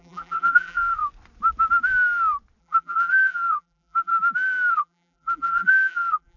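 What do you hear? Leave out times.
A person whistling close by.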